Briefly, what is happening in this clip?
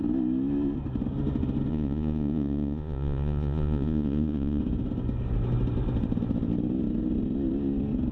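KTM 300 EXC single-cylinder two-stroke enduro engine under riding load, its pitch climbing under throttle and dropping back again and again as the bike is ridden along a dirt singletrack.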